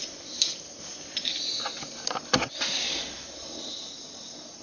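Small brass lighter parts handled in the fingers: a faint rubbing hiss with a few light clicks and taps, the sharpest about two and a half seconds in.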